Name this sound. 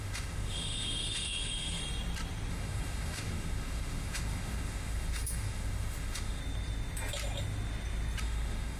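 clock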